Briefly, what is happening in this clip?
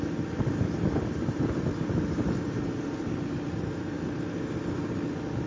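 Small engine of a handmade miniature MF 385 tractor running steadily, a fast even chugging with a steady drone.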